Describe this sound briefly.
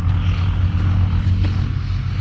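A motor vehicle's engine running close by.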